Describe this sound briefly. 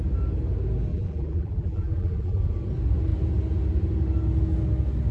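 Diesel engines of an Alstom Coradia LiNT 41 railcar idling at standstill.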